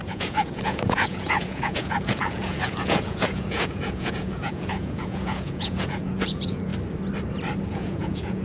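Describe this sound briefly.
Miniature schnauzer panting close by.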